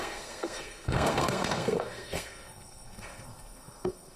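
Knocks and clunks of a plastic cooler being set into an SUV's cargo area and handled, with a quick cluster of sharp knocks about a second in and single ones later.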